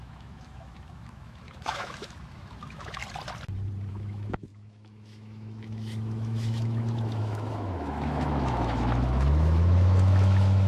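Small boat engine running steadily from about three and a half seconds in, growing louder, its pitch dipping once then rising again near the end. Before it, water sloshing and handling noises, with one sharp click.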